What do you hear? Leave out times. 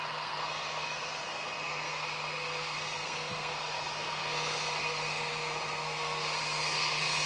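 Twin IAE V2500 turbofans of a McDonnell Douglas MD-90-30 taxiing at idle.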